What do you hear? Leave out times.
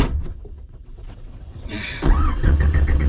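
Cabin sound of the turbocharged GM Vortec 3500 inline five-cylinder running.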